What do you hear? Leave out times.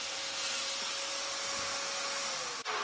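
Electric angle grinder running up and grinding on a cut steel bracket piece to clean it up, a dense grinding noise over a steady motor whine.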